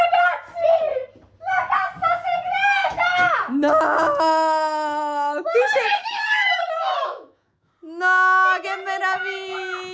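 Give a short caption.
Girls' excited voices shrieking and exclaiming in a small room, high and sliding in pitch.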